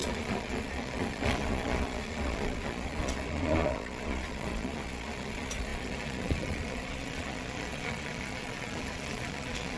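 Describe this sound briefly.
Heavy quarry machinery working blasted rock, heard from inside a machine's cab: a steady engine and hydraulic rumble with rock scraping and clattering.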